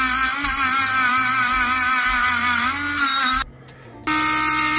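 Dremel rotary tool running with a fine wire-brush wheel scrubbing an aluminium drill housing. Its whine wavers in pitch as the brush bears on the metal. It cuts out briefly about three and a half seconds in, then runs on at a steadier pitch.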